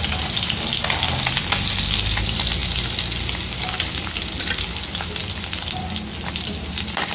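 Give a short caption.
Pork steak slices pan-frying in hot oil: a steady sizzle with fine crackling spatter.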